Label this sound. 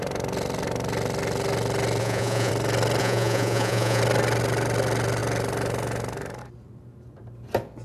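scroll saw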